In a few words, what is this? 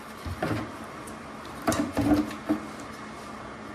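handling noise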